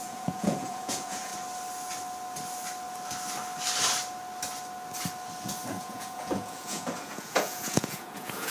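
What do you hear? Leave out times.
Plastic dustpan and hand brush knocking and scraping on a hardwood floor in scattered taps.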